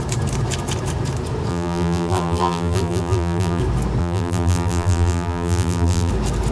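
Scales being scraped off small threadfin bream by hand: rapid, scratchy scraping strokes that keep up throughout, over a steady low hum.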